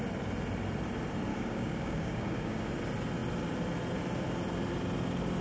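Hummer H1's turbo-diesel V8 heard from inside the cabin, pulling under acceleration with engine speed gradually rising. Turbo boost is climbing as the wastegate closes fully.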